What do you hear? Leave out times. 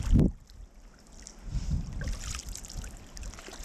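Kayak running a small river rapid: flowing water washing around the hull.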